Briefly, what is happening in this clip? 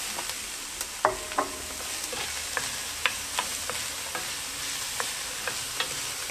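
Diced onions sizzling as they sweat in coconut oil in a stainless steel pan, with a steady hiss.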